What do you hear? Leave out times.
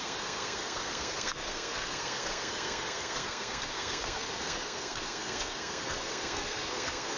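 Rushing mountain creek.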